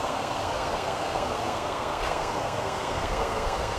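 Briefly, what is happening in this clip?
Steady running noise of a lathe and its dust-collection hood, as a small carbide tool makes light cuts on the ends of a spinning aluminum honeycomb and resin pen blank.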